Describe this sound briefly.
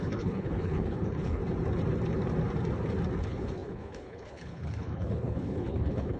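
Automatic car wash equipment spraying water and foam onto the car, heard muffled from inside the cabin as a steady low rumble and hiss with scattered light ticks.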